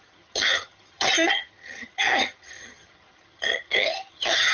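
A voice actor gagging and coughing in a string of about six short, loud bursts, a retching reaction of disgust at a bad smell.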